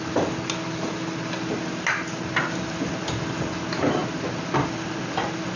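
Frying pan of meat pieces and a freshly added tomato, onion and garlic purée sizzling while a plastic spatula stirs it, scraping and knocking against the pan about once a second. A steady hum runs underneath.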